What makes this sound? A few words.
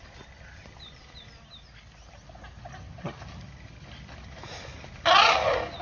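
elephant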